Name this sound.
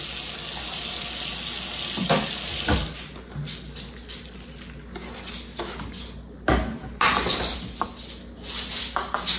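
cutting board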